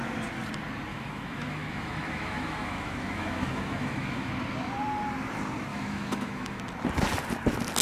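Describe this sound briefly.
KTM 690 Duke single-cylinder motorcycle engine idling steadily, running with its exhaust baffle (db-killer) removed.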